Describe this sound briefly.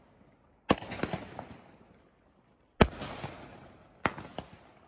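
Aerial fireworks bursting in a steady barrage.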